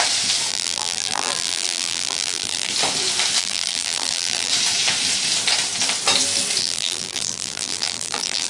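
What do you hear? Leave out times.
Broccoli florets sizzling in hot mustard oil in a kadai.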